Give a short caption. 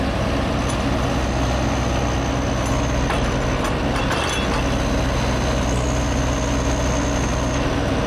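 Diesel engine of a forestry forwarder running steadily.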